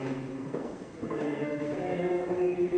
Soundscapes > Other
007A 091116 0435-2 SP Procession at Santuario del Saliente
Procession at Santuario del Saliente. Recorded in June 2025 with a Yamaha pocketrak c24. Fade in/out applied in Audacity. Please note that this audio file has been kindly recorded by Dominique LUCE, who is a photographer.
holy, ladiessong, Nuestra-Senora-del-Saliente, mass, field-recording, Catholic, women, religion, prayer, sanctuary, voice, procession, atmosphere, ambience, male, soundscape, believers, priest, religious, church, female, singing, Spain, sparrows, chanting, praying, men